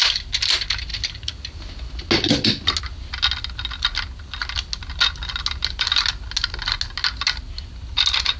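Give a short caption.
Hard plastic parts of a DX Kerberios combining toy robot being pulled apart and refolded by hand: irregular clicks, snaps and rattles of joints and pegs.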